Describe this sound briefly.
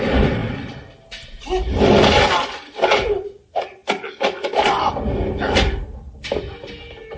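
Film fight-scene sound: several heavy, swishing blows and hard hits in quick succession.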